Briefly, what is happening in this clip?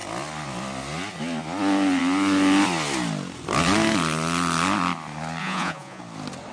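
2012 Kawasaki KX250F single-cylinder four-stroke dirt bike engine revving up and down as it is ridden around a motocross track, pitch rising and falling with throttle and gear changes over the jumps.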